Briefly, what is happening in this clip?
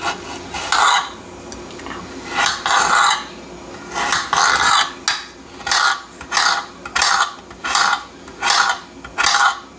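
Kitchen knife cutting a peeled raw potato into small pieces on a wooden board: a series of sharp knocks as the blade goes through and strikes the wood.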